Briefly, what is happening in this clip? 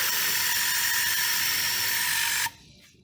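Tornador-type air cleaning gun blasting compressed air and cleaning solution: a loud hiss with a steady whistling tone and fine rapid ticking.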